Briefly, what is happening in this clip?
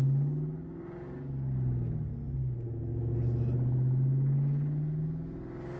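Engine of a 1998 Mustang GT, a 4.6-litre V8 fitted with a Comp Cams XE270AH camshaft and running without a tune, heard from inside the cabin on the move. It holds a steady cruising drone.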